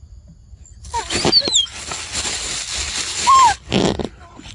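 Short animal calls over a steady hiss: a few quick high chirps that slide downward about a second in, a single falling call after three seconds, and a brief rustle just before four seconds.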